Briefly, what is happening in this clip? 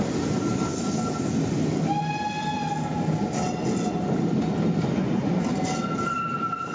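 Heritage railway passenger coaches rolling past at close range: a steady rumble with wheels clattering over the rail joints.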